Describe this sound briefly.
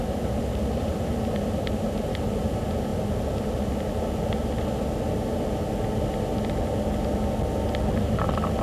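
Steady low rumble of a car on the road, engine and tyre noise heard from inside the cabin, with a few short runs of ticking.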